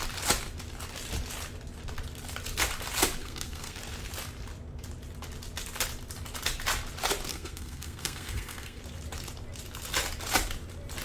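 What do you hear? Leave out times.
Foil trading-card pack wrappers from 2013 Panini Prizm football crinkling in the hands as packs are torn open and the cards handled. The crackles come irregularly, with a few sharper, louder ones here and there.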